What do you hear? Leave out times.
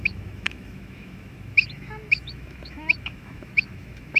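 Hatching chick peeping from inside its cracked egg.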